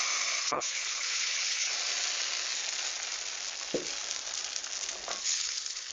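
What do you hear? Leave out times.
Mkhanfar batter sizzling as it hits hot oil in a small frying pan.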